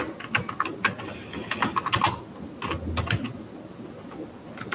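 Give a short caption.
Computer keyboard typing.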